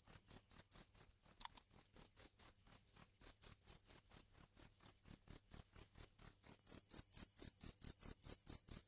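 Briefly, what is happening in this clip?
Crickets.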